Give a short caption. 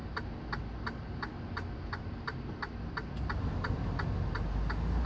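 Semi-truck's diesel engine heard from inside the cab: a steady low rumble, with a fast, even ticking running over it throughout.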